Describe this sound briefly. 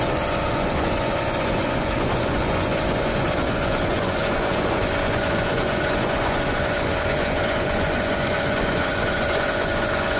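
Motorized bicycle's small engine running steadily under way.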